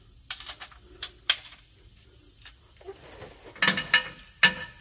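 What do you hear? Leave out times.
Hand socket ratchet tightening a mounting-plate nut under a motorhome's front axle: a few scattered metal clicks.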